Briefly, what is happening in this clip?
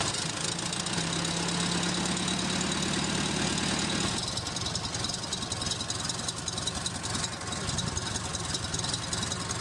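A motor running steadily under load, with a low hum and a thin high whine; its sound shifts several times.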